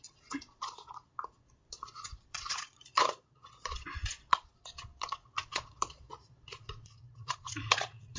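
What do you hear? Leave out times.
Handling noises: irregular clicks, taps and rustles as a small plastic cup, its red lid and stuffed toys are picked up and set down.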